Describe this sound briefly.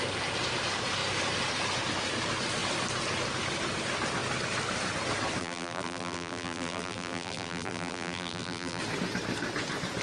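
River cruiser's engine humming steadily as the boat moves past, with wind buffeting the microphone.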